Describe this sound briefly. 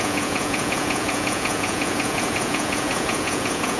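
Roll-fed envelope folding and gluing machine running at production speed: a steady, fast, even mechanical clatter.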